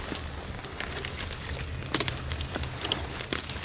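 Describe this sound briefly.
Footsteps pushing through dense brush: irregular crackling and snapping of leaves, twigs and vegetation brushing against clothing, with a faint low hum underneath.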